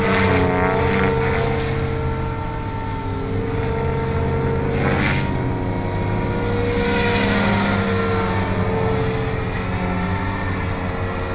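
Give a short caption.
Align T-Rex 500 electric RC helicopter flying fast forward passes: a steady whine from the motor and rotor head.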